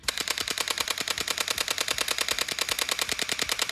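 Uzi AEG airsoft carbine firing full auto, its electric gearbox cycling in a rapid, even stream of shots. After a short break right at the start, it fires one long continuous burst.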